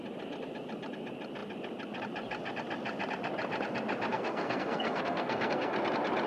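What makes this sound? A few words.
steam locomotive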